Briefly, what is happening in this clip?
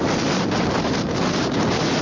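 Strong rear-flank downdraft wind of a tornadic supercell buffeting a car, a loud steady rush of wind with fast flickering gusts.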